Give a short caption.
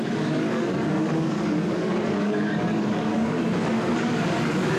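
Several BriSCA F2 stock car engines running together on the track, their pitch drifting up and down.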